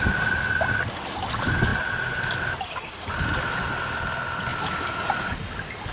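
Wind and sea rushing past a small yacht under sail. Over it, a steady high whine sounds three times, each time for one to two seconds.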